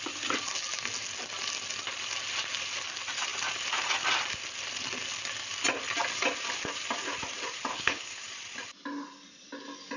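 Chopped red onions sizzling in hot oil in an aluminium pressure cooker, with a metal spatula scraping and clicking against the pot as they are stirred. The sizzle drops off sharply about eight and a half seconds in.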